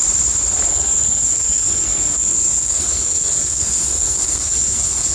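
Insects trilling in a steady, high-pitched chorus that never breaks.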